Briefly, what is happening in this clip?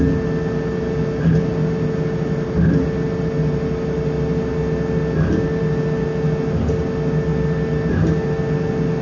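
Laser cutter running as it cuts slots into plywood.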